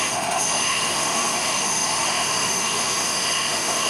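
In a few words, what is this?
lathe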